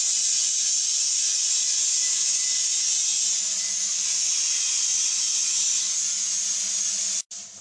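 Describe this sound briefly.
Abon cooking-and-stirring machine running.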